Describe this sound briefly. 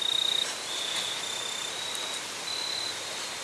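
Crickets chirping: short chirps at a high, steady pitch, repeated irregularly over a steady outdoor hiss, with a few faint clicks.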